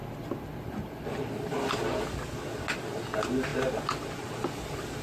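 About five sharp, short clicks and taps a second or so apart, from a small power supply and its plug being handled and connected.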